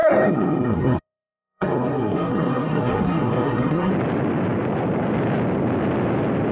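Steady wind and road noise from a vehicle travelling along a mountain highway, an even rushing rumble with no engine note or tones. It is broken by about half a second of dead silence roughly one and a half seconds in.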